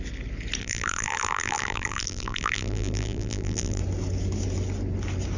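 Crisp rustling and crackling for about two seconds, from fresh thyme being stripped off its stems between gloved fingers. A steady low hum follows.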